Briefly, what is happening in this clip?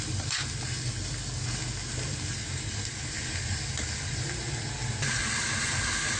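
Chopped onions frying in a pan over an open wood fire, with a steady low rumble and a handful of sharp clinks as a metal spoon stirs them.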